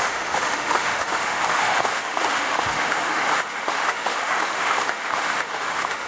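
Large theatre audience applauding, a dense steady clapping that keeps up without a break, joined by the chorus clapping on stage.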